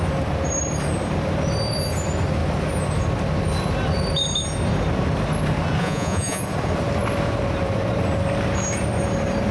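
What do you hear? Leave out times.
Diesel engines of wooden abra water taxis running close by at the pier: a steady low rumble with a constant higher hum on top.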